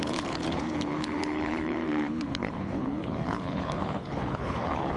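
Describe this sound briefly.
Honda four-stroke motocross bike engine racing on the opening lap, revving up and down through the gears as it is shifted, with the engines of the surrounding pack mixed in, heard close from a helmet-mounted camera.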